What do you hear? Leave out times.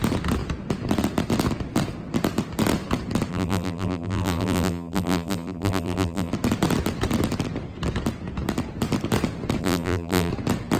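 Aerial fireworks display going off in a rapid, continuous barrage of bangs and crackling.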